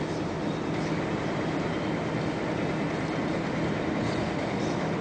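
Steady engine and road noise of a vehicle driving along a paved road, heard from on board.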